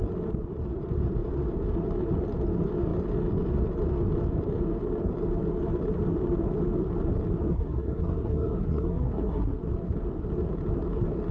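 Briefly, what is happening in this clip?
Steady rush of wind over an action camera's microphone mixed with rolling tyre noise from a track bike moving at race speed on a velodrome.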